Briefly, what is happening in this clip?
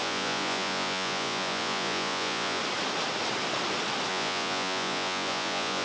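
Mountain creek running full after heavy rain, its white water rolling over rock cascades in a loud, steady rush.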